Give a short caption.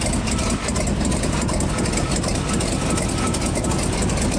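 1992 GMC Top Kick box truck's engine idling steadily.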